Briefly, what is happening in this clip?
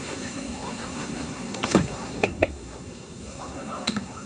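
Chili and shrimp-paste sauce sizzling in hot oil in a large wok while a wooden spatula stirs and scrapes it, with scattered sharp clicks and taps from the utensils against the pan, bunched in short runs.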